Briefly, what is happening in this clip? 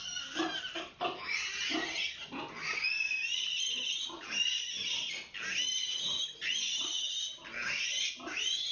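A piglet squealing in distress while it is restrained for tail docking: a run of long, high-pitched, wavering screams with brief breaks.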